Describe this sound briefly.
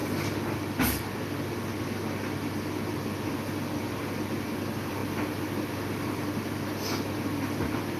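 Steady mechanical hum of a running kitchen appliance.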